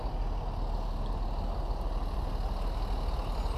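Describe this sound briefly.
Dense city street traffic heard from among the vehicles: trucks, vans and taxis running close by, a steady loud din with no single sound standing out.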